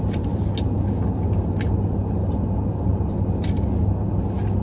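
Steady low hum of a parked car running, heard from inside the closed cabin, with a few brief faint clicks.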